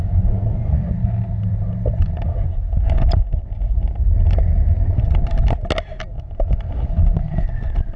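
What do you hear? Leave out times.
Wind buffeting an action camera's microphone on a paraglider in flight: a heavy, loud rumble with frequent sharp pops as gusts hit the mic, over a steady mid-pitched hum.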